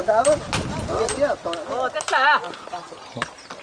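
Hand hammers striking limestone rubble in irregular sharp knocks, about half a dozen in a few seconds, as stone is broken by hand. Voices talk in the background.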